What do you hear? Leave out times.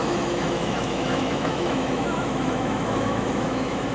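Diesel engine of a JCB tracked excavator running steadily as it digs, with a constant, even hum held at several pitches.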